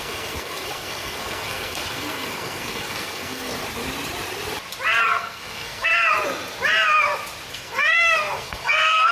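Domestic cat meowing five times, about one call a second, starting about halfway through, each meow rising then falling in pitch. An orange-and-white cat calling at a screen door to be let in.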